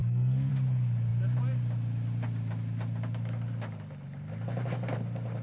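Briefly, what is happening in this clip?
Toyota Tacoma pickup's engine revving up and down under load as it crawls up a steep slickrock step on an open front axle.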